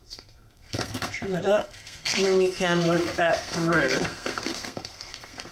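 A woman's voice sounding a few held, sung-sounding notes without clear words for about three seconds, starting half a second in. Faint rustling of ribbon and cardstock being handled runs under it.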